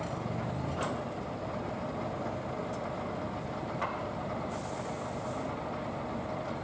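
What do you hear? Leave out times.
Scania truck's diesel engine idling.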